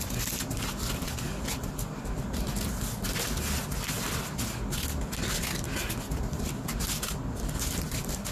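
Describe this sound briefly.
Small plastic zip-lock bags of diamond-painting drills being picked up, shuffled and set down: faint, irregular crinkling and rustling of thin plastic with small clicks, going on throughout.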